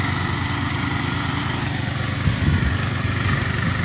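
A motor running steadily at an even pitch, with some irregular low thumps joining in during the second half.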